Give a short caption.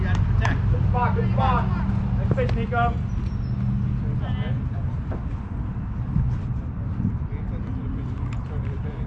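Youth baseball game sounds: distant shouting voices of players and spectators.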